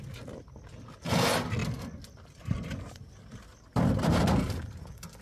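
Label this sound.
thumps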